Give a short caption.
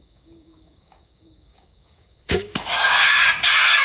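Bow shot at a wild hog.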